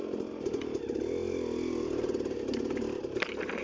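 KTM EXC 250 two-stroke dirt bike engine running, its pitch rising and falling as the throttle is worked. A few sharp clattering knocks sound near the end.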